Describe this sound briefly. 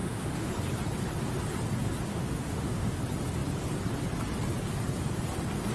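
Whitewater rapids of a mountain river rushing and churning over boulders: a steady, unbroken roar of water.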